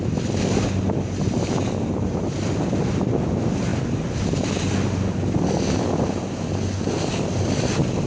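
Tour boat under way: the engine runs as a steady low hum beneath water rushing past the hull and wind buffeting the microphone in repeated gusts.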